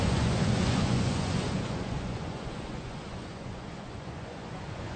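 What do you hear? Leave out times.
Ocean surf breaking on rocky shore.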